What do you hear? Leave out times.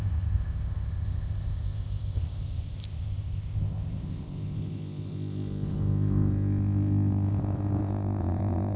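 Chevrolet HHR SS's turbocharged 2.0-litre four-cylinder, running through a muffler-delete exhaust.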